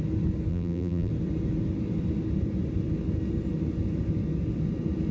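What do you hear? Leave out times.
Boeing 737-800's CFM56-7B jet engines spooling up to takeoff thrust, heard from inside the cabin.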